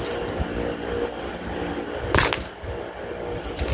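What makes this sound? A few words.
phone handling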